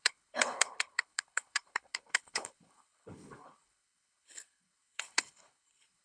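Rapid run of sharp tongue clicks, about six a second for under three seconds: clucking, the usual cue to urge a horse to move forward. Then a brief low shuffling sound and two more clicks near the end.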